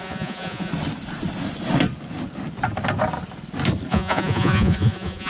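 Someone climbing over the side of an outrigger canoe into the water. There are sharp knocks on the hull and boom about one and a half seconds in and twice around three and a half seconds in, then sloshing and splashing as the body goes into the water.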